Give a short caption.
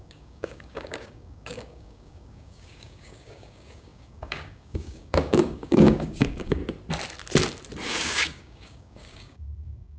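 Plastic food packaging crinkling and tearing in bursts, with occasional knocks as containers are handled and set down.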